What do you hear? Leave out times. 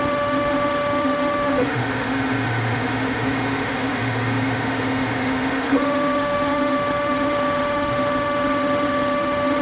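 Stepper motor driving a CNC rotary table, a steady whine as it turns the chuck.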